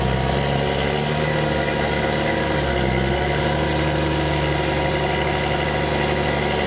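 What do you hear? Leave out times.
Challenger tractor diesel engine running steadily under load while pushing silage.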